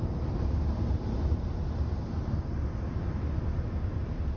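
Cessna 172's piston engine and propeller droning steadily in flight, heard from inside the cabin as a loud, even low rumble.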